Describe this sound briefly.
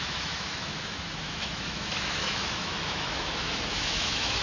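Steady hiss of a rainy city street: traffic passing on the wet road, with rain falling.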